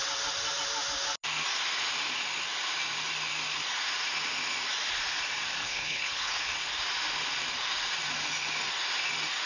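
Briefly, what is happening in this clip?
Electric angle grinder running with an abrasive disc against a sword's metal handle collar and wooden grip, in a steady grinding hiss.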